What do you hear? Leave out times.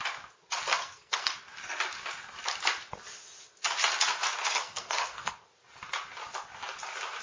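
Plastic layers of a Nina Ottosson Dog Tornado treat puzzle clattering and scraping against each other and the tile floor in irregular bursts as a dog noses and pushes them round to get at the treats.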